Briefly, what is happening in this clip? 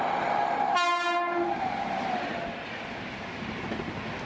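An electric locomotive-hauled express approaching at speed.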